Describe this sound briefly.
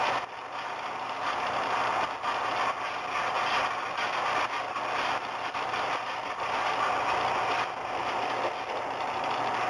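Bench combination belt-and-disc sander coming on suddenly and running steadily, a constant whine over a grinding hiss, as the wooden bow tip is shaped against it.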